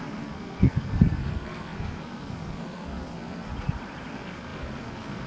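Outdoor ambience with faint birds chirping over a steady background hum, and a few brief low thumps about a second in and again near the end.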